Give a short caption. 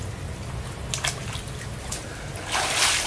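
Water sloshing and splashing as a person wades through a shallow pond.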